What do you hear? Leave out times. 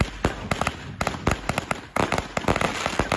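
Lesli Stadium Wave 188-shot compound firework battery firing. A few separate shots open it.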